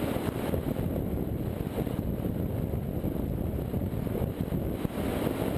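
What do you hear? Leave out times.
36-foot Cigarette Gladiator offshore powerboat running at high speed: a steady, loud low rumble of its engines mixed with the rush of water and wind over the hull.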